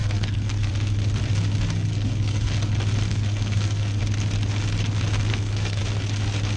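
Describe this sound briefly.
Rain falling on a moving car, heard inside the cabin, over a steady low hum of engine and road noise.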